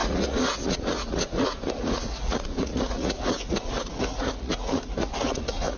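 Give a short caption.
Freezer frost being chewed: a quick, unbroken run of crisp crunches as the ice crystals are bitten and ground.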